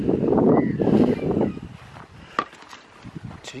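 Wind buffeting the microphone in gusts for the first couple of seconds, then easing off, with a single sharp click about two and a half seconds in.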